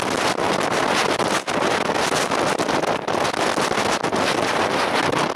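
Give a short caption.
Steady, loud rushing noise with no distinct events, even across the whole stretch.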